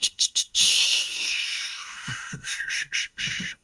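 Soft breath and mouth noises close to a desk microphone. A few short clicks come first, then a long breathy exhale about a second in, then more short clicks, over a faint steady hum.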